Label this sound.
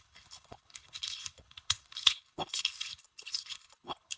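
slime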